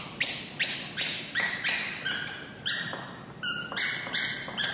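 Squeaker inside a plush dog toy squeaking over and over as a terrier bites down on it, about two squeaks a second, each starting sharply and fading quickly.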